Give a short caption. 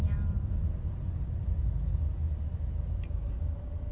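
Low, steady rumble of a car heard from inside the cabin, with a few faint clicks.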